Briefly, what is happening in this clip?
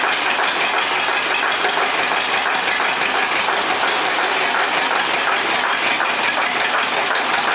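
Zetor 25K tractor's two-cylinder diesel engine running steadily at idle with a fast, even pulsing beat.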